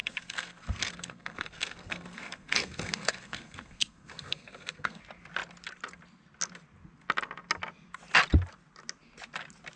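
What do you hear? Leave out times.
Small plastic toy pieces clicking and clattering on a wooden table as they are handled, picked up and set down, with a few heavier knocks of plastic toys on the boards.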